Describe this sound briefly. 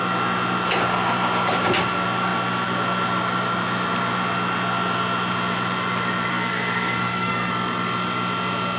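Colchester CNC4000 CNC lathe running, with a steady hum and a thin, even whine.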